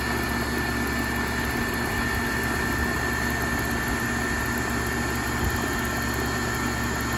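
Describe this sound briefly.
2001 York H1RA024S06D central air conditioner's outdoor condensing unit running, its compressor and condenser fan giving a steady hum.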